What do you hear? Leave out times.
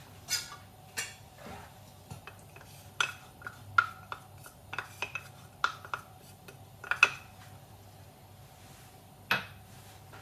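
Irregular clinks and knocks of kitchenware as a small bowl and a non-stick frying pan are handled on a gas hob, some strikes ringing briefly, over a faint steady hum.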